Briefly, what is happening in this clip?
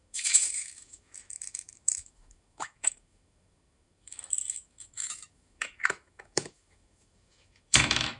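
Small plastic beads shaken and poured from little plastic cups, clattering into a glass dish of glitter in short, irregular rattling bursts, with sharp single clicks in between.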